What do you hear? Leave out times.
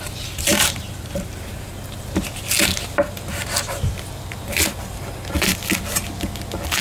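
Kitchen knife cutting a leek on a wooden cutting board: about a dozen separate strokes at uneven intervals, each a short sharp knock of the blade through the stalk onto the board.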